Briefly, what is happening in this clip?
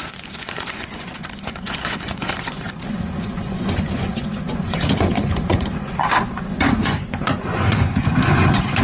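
Kitchen prep sounds.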